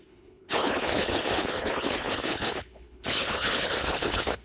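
Compressed-air blow gun blasting into the threaded bolt holes of a steering knuckle in two long blasts, the first starting just under a second in and the second just over three seconds in, cutting off shortly before the end. The air is clearing metal shavings out of freshly chased threads.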